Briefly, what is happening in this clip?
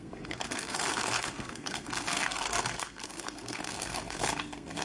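Thin clear plastic bag crinkling and crackling in the hands as a small figurine is worked out of it.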